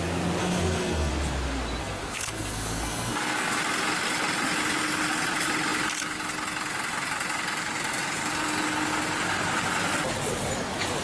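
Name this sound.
vehicle engine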